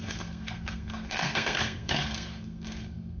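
Small plastic diamond-painting tools (drill pens, wax and tweezers) clicking and clattering as they are tipped out of a drawstring bag onto a wooden table, with a louder rustle of packaging about one and a half seconds in.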